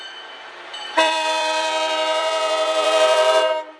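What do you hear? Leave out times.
MBTA commuter-rail diesel locomotive's air horn blowing the grade-crossing signal: long, long, short, long, each blast several notes together. A crossing bell rings steadily underneath.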